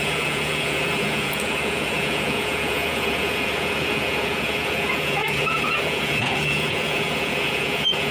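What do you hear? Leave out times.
JCB tracked excavator's diesel engine running steadily under working load.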